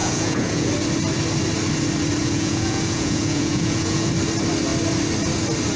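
Serkon MC50 automatic CNC fabric cutter running. A steady blower drone, typical of its vacuum hold-down table, carries a constant hum, with the cutting head working along the gantry. A single sharp knock comes about half a second in.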